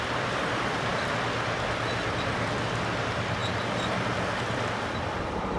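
G-scale model freight train of tank cars and hoppers rolling along garden track: a steady rushing noise of many wheels on rail, changing briefly near the end.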